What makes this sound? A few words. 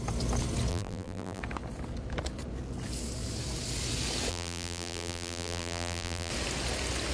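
deep fryer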